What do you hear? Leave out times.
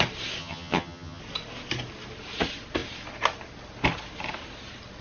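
Ironing noises: a steam iron being picked up, set down and pushed over fabric on an ironing board, giving about nine sharp clunks and knocks at uneven intervals, with cloth rustling between them over a low steady hum.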